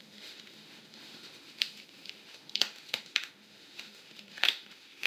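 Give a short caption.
Bubble wrap being handled and pulled open at its taped edge.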